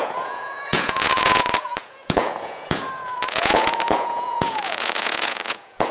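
Aerial fireworks going off: about a dozen sharp bangs at irregular intervals, with crackling from the bursting stars between them.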